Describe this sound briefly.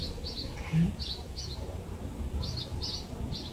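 A small bird chirping repeatedly in quick runs of short, high notes, with brief pauses between runs, over a steady low background rumble.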